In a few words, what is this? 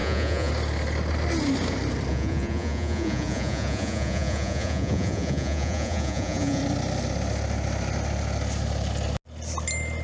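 skid steer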